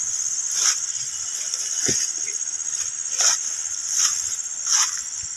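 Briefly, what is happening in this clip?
Steady high-pitched drone of insects, with scattered rustles and footsteps through leafy plants at irregular intervals.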